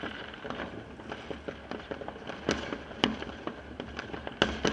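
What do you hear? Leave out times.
Fireworks going off all around.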